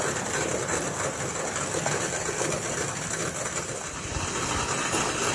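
Maple sap nearly boiled down to syrup, bubbling at a rolling boil in a steel pot on a portable butane camp stove, over the burner's steady hiss; the syrup sits at about 217–220°F, close to done. A brief bump near the end.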